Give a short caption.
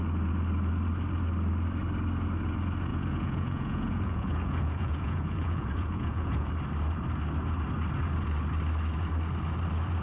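Engine of a winged dirt-track race car running steadily, heard from the onboard camera in the cockpit, with wind and track noise over it.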